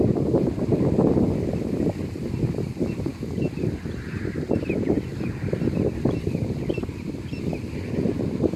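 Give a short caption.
Wind buffeting the microphone: a low rumble that swells and eases in gusts.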